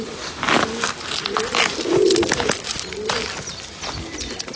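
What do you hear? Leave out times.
A pigeon cooing over and over, soft and low, with scattered clicks of footsteps on gravel.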